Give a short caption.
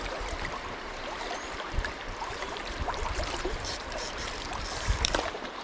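Shallow river riffle rushing and churning, a steady wash of water noise.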